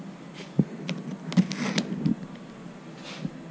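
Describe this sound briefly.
Utility knife slitting packing tape and plastic stretch wrap on a cardboard box.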